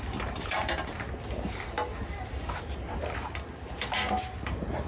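Toys being handled, knocking and clattering three times: a loud knock at the very start, another about half a second in, and a third about four seconds in, with faint rustling between.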